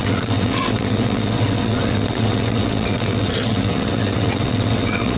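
Steady low hum and air rush of a running room fan, with a few faint clicks.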